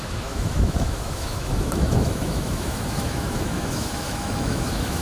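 Street traffic passing, with wind buffeting the microphone: a steady low rumble that swells now and then.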